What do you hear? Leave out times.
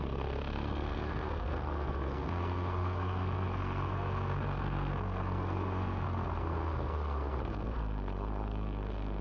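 Racing kart engine heard from on board at race speed.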